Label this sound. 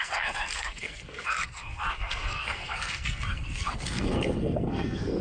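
dog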